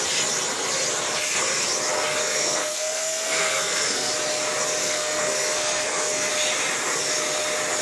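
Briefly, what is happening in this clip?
Shark Navigator vacuum cleaner running steadily through its hose and dusting brush, a constant motor whine over rushing air.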